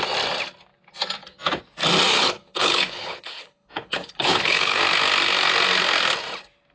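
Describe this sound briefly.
Ratchet wrench working a bolt deep in a car's engine bay: a run of short, irregular ratcheting bursts.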